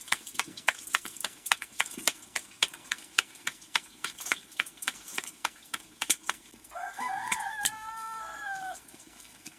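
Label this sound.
rooster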